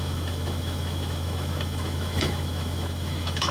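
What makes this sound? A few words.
hand tool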